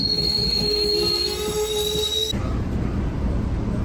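MBTA Commuter Rail train rolling past close by as it pulls in, its wheels squealing with high steady tones and lower sliding tones over the rumble of the cars. About two and a half seconds in, the squeal cuts off abruptly and gives way to the low, even rumble heard inside a moving coach.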